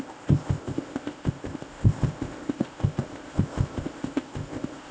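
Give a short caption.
Liquindi water drumming by three players.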